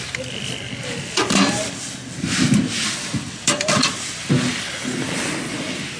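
A few sharp knocks with a short ring: one about a second in, then two close together about three and a half seconds in, over faint handling rustle.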